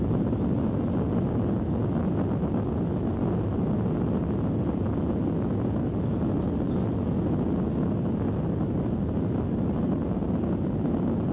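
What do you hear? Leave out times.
Cabin noise of a Boeing 737-800 on its take-off roll: the jet engines at take-off power and the wheels running on the runway make a loud, steady din.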